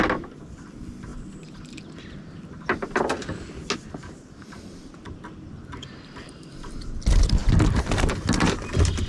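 Knocks, thumps and clatter against a kayak's hull while a freshly caught bluegill and tackle are handled: a few isolated knocks, then a loud cluster of thumps about seven seconds in.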